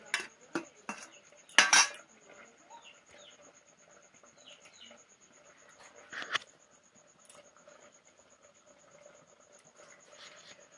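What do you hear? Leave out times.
Metal spatula clinking and scraping against a stainless steel bowl as cooked greens are turned in it.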